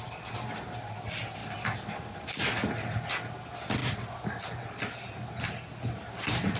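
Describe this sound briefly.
Hands handling card stock and foam adhesive tape on a craft mat.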